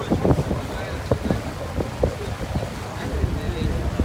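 Low rumble of a river boat under way, with wind buffeting the microphone and indistinct chatter of people on board.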